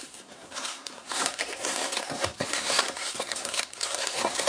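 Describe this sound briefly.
A taped cardboard shipping box being cut and torn open: a serrated knife slicing through packing tape, tape tearing, and cardboard flaps scraping and crinkling, with scattered knocks and short pauses.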